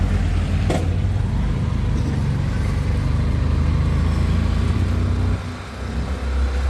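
Motorcycle engine of a tricycle (motorcycle with sidecar) running steadily as it rides along the road. The engine eases off about five seconds in, then picks up again near the end, with a couple of short knocks early on.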